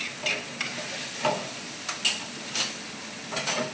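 Baby squid, tomato and zucchini sauce sizzling in olive oil and a little fish broth in a pan, stirred with a utensil that knocks and scrapes against the pan about half a dozen times.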